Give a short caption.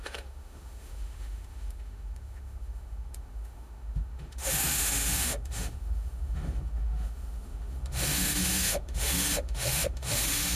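Cordless drill-driver driving plasterboard screws through plasterboard into a timber batten, in several short bursts, its pitch rising and falling as each screw goes in. A few sharp clicks fall between the bursts.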